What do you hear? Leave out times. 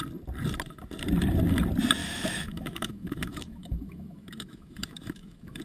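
Scuba diver's regulator breathing underwater.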